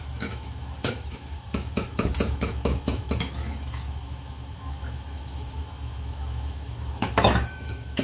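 Stainless steel bowls and dishes clinking and clattering as they are handled and set down on the counter, in two flurries of clicks about half a second in and again near the end. A low steady hum runs underneath.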